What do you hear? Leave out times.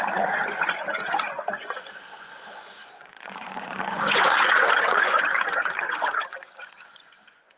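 Scuba diver breathing through a regulator, recorded close by a head-mounted camera.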